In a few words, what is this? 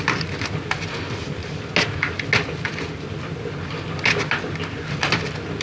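cat paws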